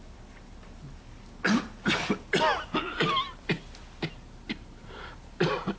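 A man coughing into a napkin: a hard fit of coughs beginning about two seconds in, trailing off into single coughs.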